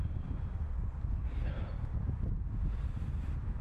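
Wind buffeting the microphone: a continuous, uneven low rumble.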